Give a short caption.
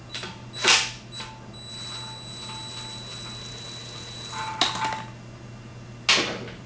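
Cordless power driver with a 12 mm socket run in short trigger pulls to back out exhaust header bolts: about nine brief bursts with pauses between, and a faint steady whine in two stretches.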